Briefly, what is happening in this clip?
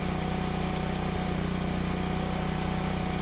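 Onan 2.8 kW Spec K RV generator engine running steadily at an even speed.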